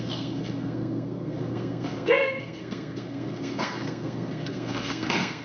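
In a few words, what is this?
martial artists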